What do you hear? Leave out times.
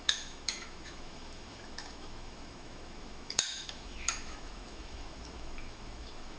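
A spoon clinking and scraping against a small glass bowl in a scattering of light taps.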